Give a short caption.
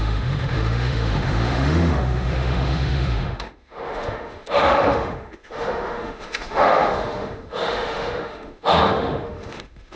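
A Suzuki Bandit 1200's inline-four engine running, with its pitch shifting briefly.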